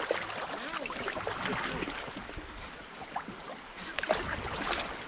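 Kayak and canoe paddles dipping and stirring the water of a slow creek, with scattered small splashes and water lapping at the hull.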